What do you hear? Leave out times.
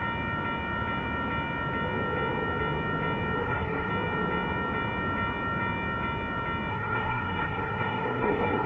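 Railroad crossing warning bell ringing steadily.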